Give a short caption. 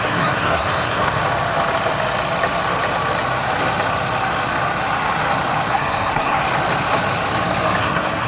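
Pickup truck's engine running at a steady speed.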